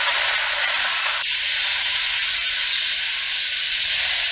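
Water poured into a hot pan of oil-fried masala paste, sizzling and hissing steadily as it hits the hot oil and turns to steam. The sizzle thins slightly about one and a half seconds in and carries on.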